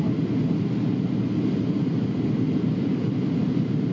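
Steady cabin noise of a Boeing 737-700 in descent: the rumble of its CFM56-7B turbofans and the rush of air over the fuselage, heard from inside the passenger cabin.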